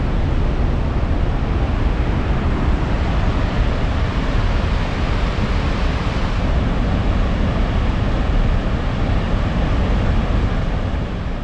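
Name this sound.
car road noise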